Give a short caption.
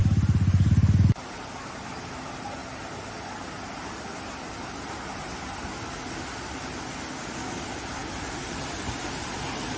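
Vehicles in a flooded street.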